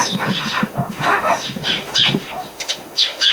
Filotas, Greece - Mornings of the past